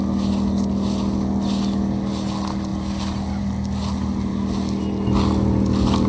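A parked car's engine idling steadily, getting louder about three-quarters of the way through.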